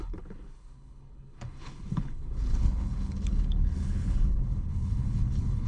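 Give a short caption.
Cabin sound of a 2024 Mercedes-Benz C220d, a four-cylinder diesel mild hybrid, on the move.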